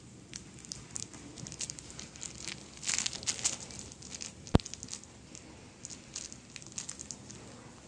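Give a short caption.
Six-week-old Labrador puppy chewing and pawing a plush toy, its crinkly stuffing giving irregular crinkling and rustling.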